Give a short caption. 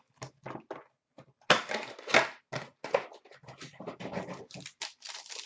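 Hockey card box packaging being handled: scattered rustles and scrapes.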